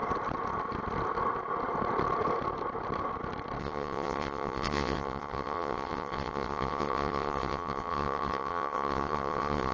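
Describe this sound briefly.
Steady wind and tyre noise from an unpowered gravity bike rolling fast downhill on asphalt.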